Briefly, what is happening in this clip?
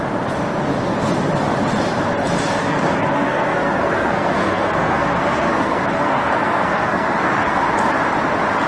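Copenhagen Metro driverless train (AnsaldoBreda Driverless Metro) running along the track: steady wheel-on-rail running noise.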